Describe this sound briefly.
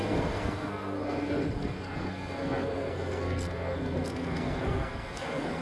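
Shimano Twin Power spinning reel being cranked under load while fighting a fish, its gears humming in a steady tone that shifts up and down in pitch as the winding speed changes.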